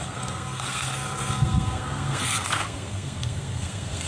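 Two small-scale RC crawler trucks driving over dry dirt: the thin, steady whine of their small electric motors and gearboxes, with a few short rasping scrapes of tyres on dirt and grit.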